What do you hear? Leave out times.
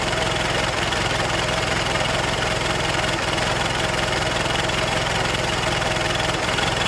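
1930 Ford Model A four-cylinder engine idling steadily, with an even, unchanging beat.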